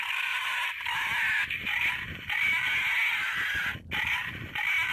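Wild boars calling in a loud, continuous chorus of squeals: a recorded feeding call used by hunters to draw boars in. It breaks off briefly about a second in and again about four seconds in.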